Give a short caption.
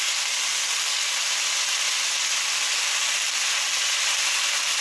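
Thick beef sirloin steak sizzling steadily in a small pan on a portable gas stove.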